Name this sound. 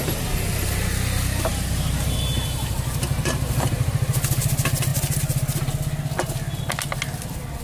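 motor vehicle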